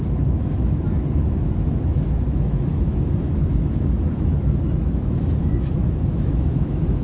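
Steady low rumble of an airliner's jet engines and rushing air, heard inside the passenger cabin while the plane climbs after takeoff.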